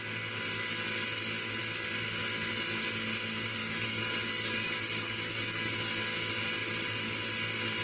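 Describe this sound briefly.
CNC machining centre milling a metal block with an end mill: steady high spindle whine over the even noise of the cut, running without pause.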